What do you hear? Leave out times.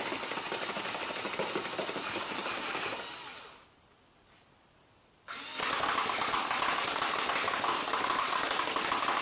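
Home-built wooden rubber band gatling gun firing: its repurposed electric screwdriver motor turns the barrels as the bands snap off one after another in a rapid clatter.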